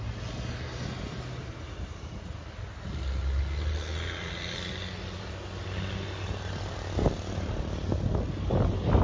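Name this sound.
dump truck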